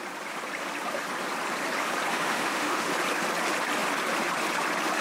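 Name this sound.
river water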